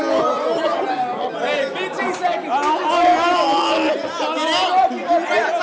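Group chatter: several men talking over one another at once, with no single voice clear.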